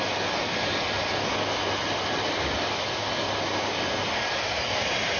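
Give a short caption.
Handheld hair dryer blowing steadily.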